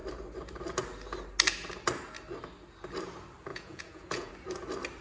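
Screwdriver turning two screws back into a plastic housing: irregular small clicks and ticks of the tool and the plastic parts, kept hand-tight so the screws don't strip the plastic threads.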